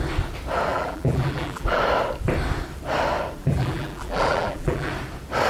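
A woman breathing hard and evenly, about one breath every second, while exercising by walking briskly in place. Faint regular thuds of her steps on the floor come between the breaths.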